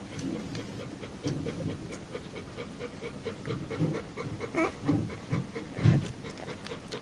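Labrador panting softly in quick, even breaths.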